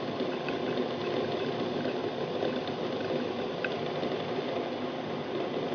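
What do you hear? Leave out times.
Eggs boiling in a stainless steel pot: water bubbling steadily, with a fast continuous rattle as the eggs knock against the pot and each other.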